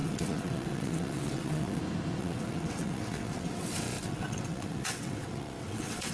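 Sharp plastic clicks from a laptop's optical drive tray as a CD is seated on it and handled, one loud click about five seconds in and three lighter ones a second later, over a steady room hum.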